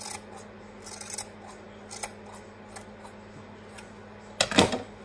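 Scissors snipping through wool yarn, trimming a pom-pom, with short sharp cuts about once a second. A louder clack near the end.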